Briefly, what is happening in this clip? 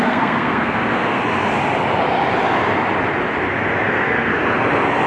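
Jet airliner engine noise: a steady, continuous rush with a slowly swirling, shifting tone as the aircraft passes.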